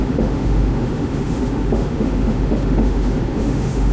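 Dry-erase marker writing on a whiteboard, a run of short, faint strokes and light taps as letters are written.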